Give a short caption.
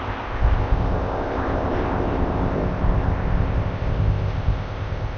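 Steady outdoor rushing noise with a heavy, fluctuating low rumble and no clear tones or distinct events.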